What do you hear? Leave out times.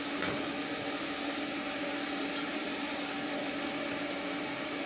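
AC TIG welding arc on thin aluminium tube.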